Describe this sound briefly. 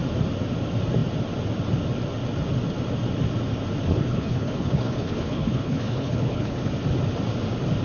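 Heavy rain pouring steadily, a dense, even rush of noise with no break.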